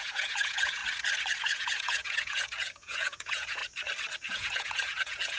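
Fingers stirring a thin cassava-flour and water batter in a metal bowl: a continuous run of small splashes and drips.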